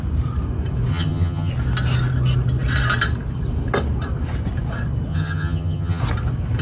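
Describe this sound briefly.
Light metallic clicks and clinks as an aftermarket exhaust head pipe is fitted to a pit bike's cylinder head and the flange nuts are threaded onto the exhaust studs by hand.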